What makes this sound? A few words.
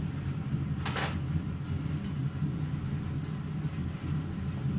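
machine rumble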